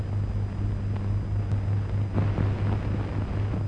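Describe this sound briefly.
Steady low hum and hiss of a worn 1930s optical film soundtrack.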